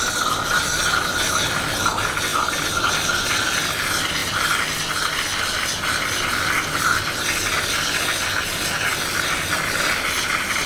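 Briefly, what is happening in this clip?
High-pressure water jet from a Save Your Fur grooming nozzle hissing steadily into a dog's soaked coat, the spray splashing into a stainless steel tub as it blasts out loose winter undercoat.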